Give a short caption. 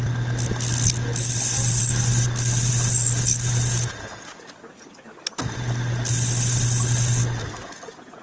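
Metal lathe running, turning a threaded pipe fitting, with a steady low motor hum and a higher hiss.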